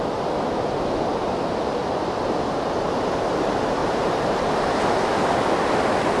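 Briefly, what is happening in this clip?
Gentle ocean surf.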